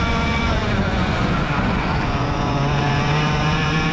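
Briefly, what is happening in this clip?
100cc two-stroke kart engine at full throttle, recorded onboard.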